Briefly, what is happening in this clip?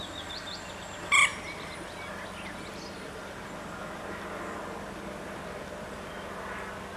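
Outdoor ambience: small birds chirping over a steady low background rumble with a faint hum.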